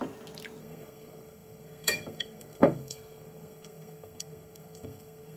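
Silicone pastry brush dabbing and spreading sauce over raw filo pastries on a paper-lined baking tray: soft, wet squishing with a few faint clicks, and two sharper knocks about halfway through. A faint steady hum runs underneath.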